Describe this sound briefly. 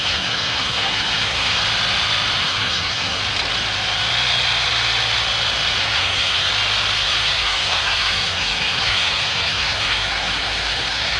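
BMW R1250 GS Adventure's boxer-twin engine running steadily while riding, mixed with wind noise, its pitch shifting now and then.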